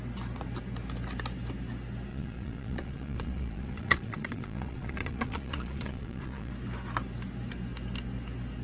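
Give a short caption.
A clear plastic blister pack being pried open and handled by hand, crinkling and clicking with a few sharper snaps, over a steady low hum.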